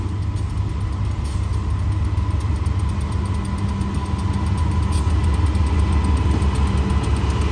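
Providence & Worcester freight train's GE B40-8 diesel locomotives approaching and drawing alongside, their engines rumbling and growing louder as they near, with a steady high whine held over the rumble.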